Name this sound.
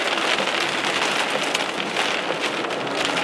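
rain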